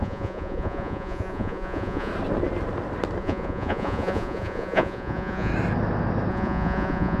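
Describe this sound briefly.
A ship's engine running with a steady low hum, under scattered short clicks and knocks.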